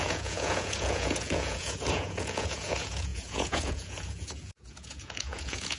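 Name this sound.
chalk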